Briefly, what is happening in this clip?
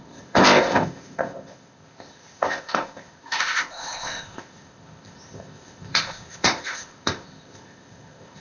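Skateboard knocking and clacking against a wooden plank and the floor as tricks are tried on it: sharp, separate knocks at irregular intervals.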